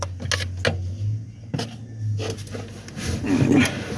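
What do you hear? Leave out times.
Electric drill boring into a metal plate with an oiled bit. Handling clicks and knocks come first.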